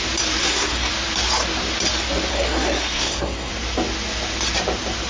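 Perforated metal spatula stirring and scraping grated cauliflower frying in a metal kadhai, over a steady low sizzle. A few sharp clinks ring out as the spatula strikes the pan, about four in all.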